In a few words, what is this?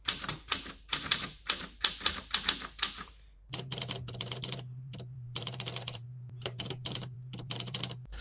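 typewriter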